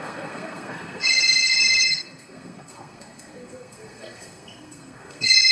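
Telephone ringing, a call going unanswered: two high, even rings, each just under a second long, about four seconds apart.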